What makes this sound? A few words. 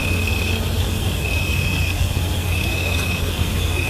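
cricket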